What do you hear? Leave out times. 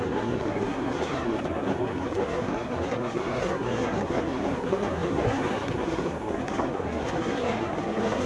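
Steady wind rushing over the microphone of a bicycle's handlebar camera while riding, with a constant road rumble underneath.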